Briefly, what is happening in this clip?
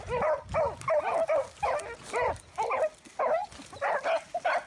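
A pack of beagles in full cry, giving tongue on the line of a rabbit.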